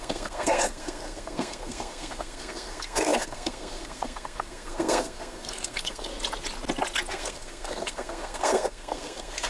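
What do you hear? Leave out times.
Close-miked wet eating sounds: fingers squelching and scraping rice and curry together on a plate, and mouth-full chewing, as irregular short wet clicks and smacks.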